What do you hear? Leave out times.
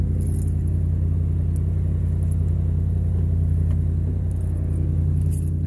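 2019 Ram 1500 Classic's engine at a raised cold-start idle, running steadily through an exhaust whose muffler has been deleted and replaced with a Y-pipe.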